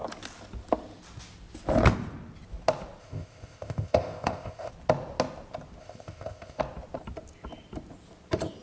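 Irregular clicks and knocks of hardware being handled and unfastened as a fishfinder unit and its deck mount are taken off a boat, with one louder thunk about two seconds in.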